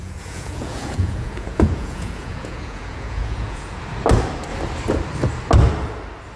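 A 2019 Skoda Superb Sportline wagon's rear door being opened and shut as someone climbs out: a click about two seconds in, a thump a little after four seconds, and the loudest thump near six seconds as the door closes, with rustling and shuffling in between.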